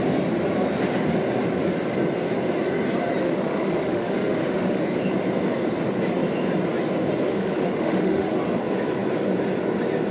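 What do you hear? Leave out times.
Westinghouse-Amrail R68 subway car running at speed underground, heard from inside the car: a steady, even rumble of wheels on rail and running gear, with a few faint clicks over the top.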